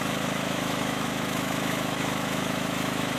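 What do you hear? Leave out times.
Kohler engine of a Craftsman LT1000 riding mower.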